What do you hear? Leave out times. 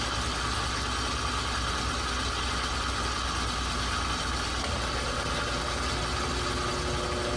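Brastemp Ative BWL11 top-loading washing machine running with its basket spinning: a steady motor and belt-drive hum.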